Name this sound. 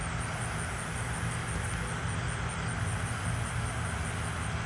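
cricket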